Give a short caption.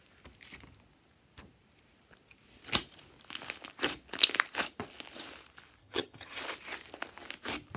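Thick slime mixed with clay and floam beads being squeezed, stretched and pulled apart by hand: sticky crackles, pops and tearing sounds in irregular clusters, with a couple of short quiet pauses.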